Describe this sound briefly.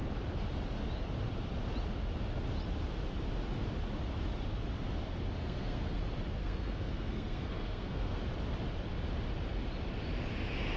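Steady road and wind noise of a car driving through town streets.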